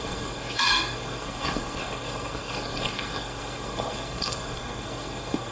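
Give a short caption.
Metal spoon clinking and scraping on a china plate as rice is scooped up.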